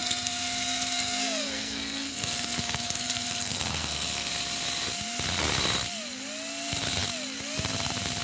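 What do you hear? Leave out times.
Cordless drill running while its bit drills through a thin disc, with a steady motor whine that dips briefly under load.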